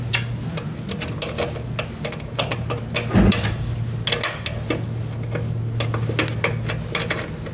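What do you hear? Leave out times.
Plastic wire spool and its retaining hub being handled and fitted on a MIG welder's spindle: a run of small clicks and ticks.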